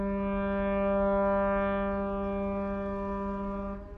Ship's fog horn ... ship entering Southampton waters ...birds calling ... brent geese ... chiffchaff ... oystercatcher ... wren ... love the decay of the sound ... parabolic ...
Hayling Island, UK